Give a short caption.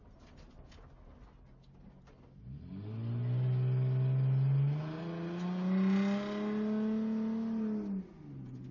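Sports car engine idling low.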